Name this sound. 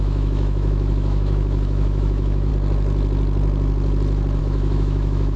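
boat engine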